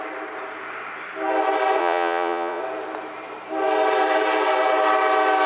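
Diesel locomotive air horn sounding in blasts for a grade crossing. One blast fades out, a second starts about one and a half seconds in, and a longer third starts just under four seconds in.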